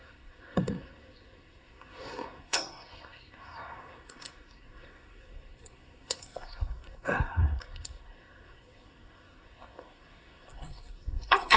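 Scattered metal clanks and knocks from hand tools and steel parts being worked on a tractor, with a ringing clang about three seconds in and the loudest clatter near the end.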